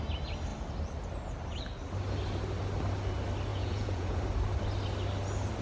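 Outdoor ambience of small birds giving short, high chirping calls about once a second, over a steady low hum.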